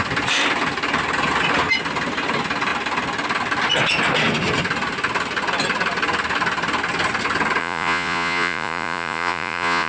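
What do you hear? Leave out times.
Sonalika DI 740 III tractor's diesel engine idling steadily.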